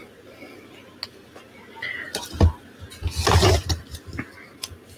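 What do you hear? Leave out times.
Paper and craft tools handled on a tabletop: scattered light clicks and knocks.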